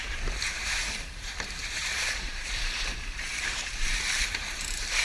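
Water rushing and splashing along a sailing dinghy's hull as it sails through chop, in repeated surges about once a second, over a low rumble of wind on the microphone.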